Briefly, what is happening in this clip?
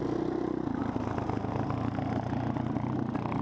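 Dirt bike engine running under way on a gravel trail.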